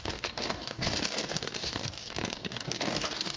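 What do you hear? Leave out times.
Clear plastic bag crinkling and rustling as hands dig through dried baby squid inside it: a dense, continuous run of small crackles.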